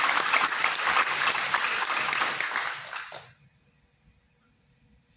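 Applause from many hands, dense and even, dying away about three and a half seconds in and leaving quiet room tone.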